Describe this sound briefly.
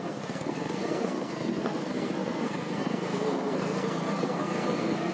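Motorcycle engine running steadily while riding along.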